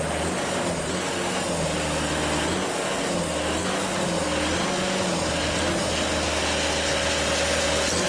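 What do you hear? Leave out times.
The 86 hp engine of a Logmaster band sawmill running steadily, not yet cutting.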